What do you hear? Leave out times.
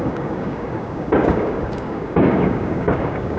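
Aerial fireworks bursting overhead: about six sharp bangs at irregular intervals, each trailing off in a rumbling echo.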